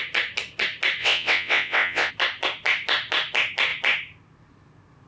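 Praying-hands percussion massage: the therapist's palms, pressed together, strike rapidly on the client's head, each stroke a sharp clap as the hands smack together. About twenty strokes come at roughly four a second, then stop a little more than a second before the end.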